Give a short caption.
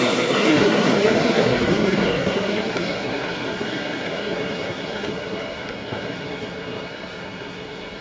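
Passenger train hauled by an EP07 electric locomotive pulling away.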